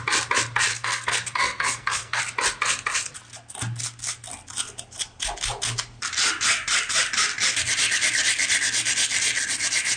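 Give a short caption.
Hand-held wire brush scrubbing rust off a small iron part in rapid back-and-forth strokes.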